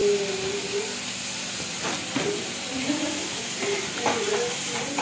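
Chitrannam seasoning of onions, chillies and tamarind water sizzling in a pan while being stirred. There is a steady frying hiss, with a few knocks of the spoon against the pan about two seconds in and again after four seconds.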